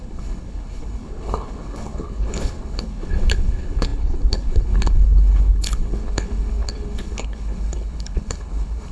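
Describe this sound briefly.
Close-up chewing and biting of a soft Kinder Milk-Slice chocolate sponge bar with milk-cream filling, full of small wet mouth clicks.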